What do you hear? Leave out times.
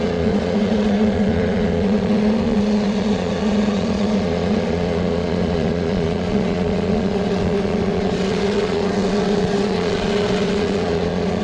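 Powered parachute's engine and propeller running steadily at climb power, a constant drone whose pitch sags slightly over the climb.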